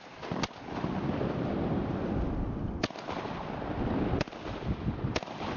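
A volley of shotgun shots at wood ducks: two quick shots about half a second apart near the start, then three more spread over the next few seconds.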